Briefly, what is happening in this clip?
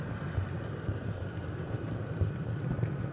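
Model train running on its track, heard from a camera wagon riding in the train: a steady rumble with dense, rapid rattling of wheels on the rails.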